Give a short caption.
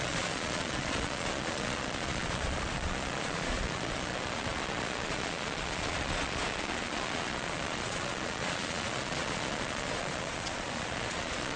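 Wind.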